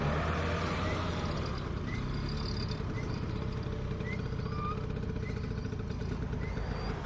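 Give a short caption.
Scooter engine running at low speed with a steady rumble, as it creeps along beside a flock of sheep and goats.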